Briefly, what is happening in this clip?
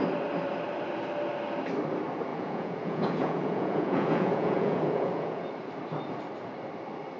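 Onboard running sound of a JR East E233-7000 series EMU, heard inside a motor car.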